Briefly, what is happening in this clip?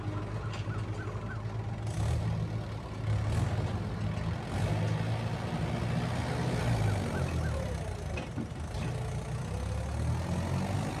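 JCB 3DX backhoe loader's diesel engine running under load as it digs and loads soil.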